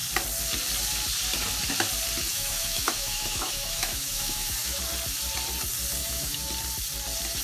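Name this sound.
frying food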